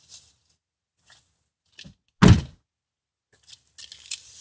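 A car door shut with one solid thunk about halfway through. Faint rustling near the end.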